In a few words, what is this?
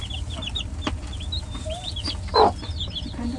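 chicks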